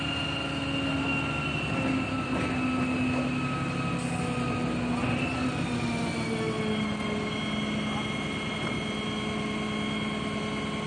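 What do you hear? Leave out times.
Refuse collection truck running at the kerb with its hydraulic bin lifter and compactor working: a continuous engine and hydraulic whine whose tones slide up and down, with a few metallic knocks.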